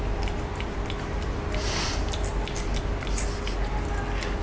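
A cat licking and chewing a lickable cat treat squeezed from a tube held close to it: a run of small irregular wet clicks, with a short breathy sniff about two seconds in.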